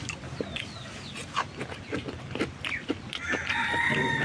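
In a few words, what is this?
rooster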